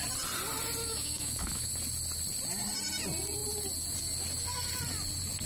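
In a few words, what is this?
goat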